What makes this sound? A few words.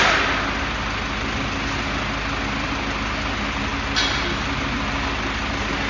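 car door lock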